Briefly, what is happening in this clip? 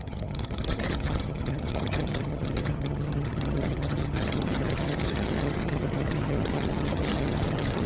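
Wind buffeting the microphone of a camera mounted on a road bike's handlebars as it descends a steep hill.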